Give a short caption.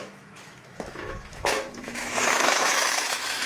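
Steel welding cart rolling on its rubber wheels across concrete, with clanks and rattles of the frame and footsteps.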